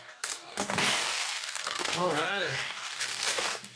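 Foil trading-card pack wrapper crinkling and being crumpled: a dense rustle with sharp crackles that starts about a second in. A person's voice is heard briefly in the middle.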